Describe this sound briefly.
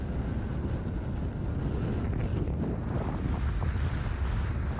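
Strong wind buffeting the microphone in a steady rumble.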